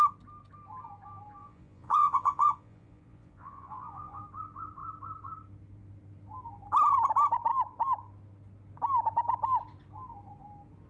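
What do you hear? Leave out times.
Zebra dove (perkutut) singing in phrases of quick, clipped coos at a steady pitch.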